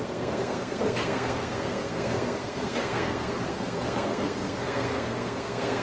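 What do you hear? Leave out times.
Steady hum and whoosh of an electric fan running in the room, with a few faint soft taps.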